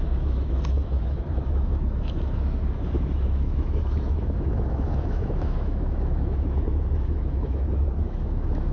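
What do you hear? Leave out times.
Wind buffeting the microphone on a boat at sea: a steady low rumble under a wash of open-water noise, with a few sharp clicks of handling the rod, reel and tackle.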